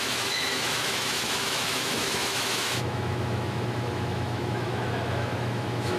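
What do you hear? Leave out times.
Factory-hall ambience: a steady hiss of air-handling and machinery.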